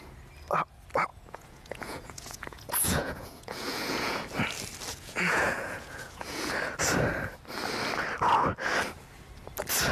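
A man exhaling hard and grunting with effort, a sharp breath every one to two seconds, as he strains through chin-up reps.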